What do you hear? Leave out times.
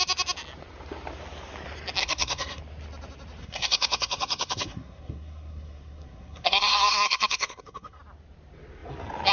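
Goats bleating loudly again and again.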